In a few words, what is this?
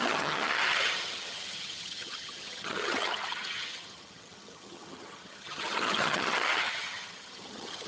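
ocean waves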